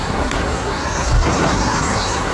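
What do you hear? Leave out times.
Small birds chirping and twittering repeatedly over a steady low background noise.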